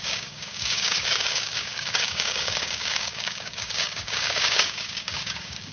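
Aluminium foil crinkling and crackling as gloved hands press and fold it into a flat parcel, a continuous run of crackles that swells and eases in spells.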